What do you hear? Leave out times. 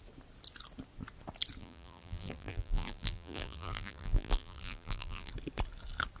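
Close-miked chewing of a dense, fudgy wagashi (Japanese flower-shaped confection): soft sticky mouth sounds with many small sharp clicks, one after another.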